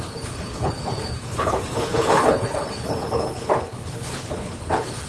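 Bowling alley din: AMF 82-90XL pinspotters running with a steady mechanical rumble and hum, with scattered knocks and clatter of balls and pins, the busiest burst about one and a half seconds in.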